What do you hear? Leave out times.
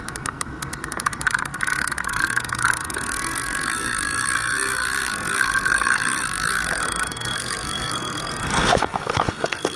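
Spinning reel's drag clicking fast and continuously as a big hooked carp strips line off the spool.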